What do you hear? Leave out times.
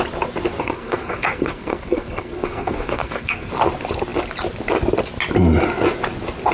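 Close-up chewing of a crispy, buttermilk-dredged fried chicken tender, with mouth-closed chewing and irregular small crunches and clicks as the fried crust breaks down.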